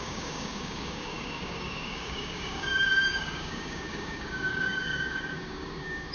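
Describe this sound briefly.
Class 814 Regionova diesel multiple unit moving off with a steady low rumble.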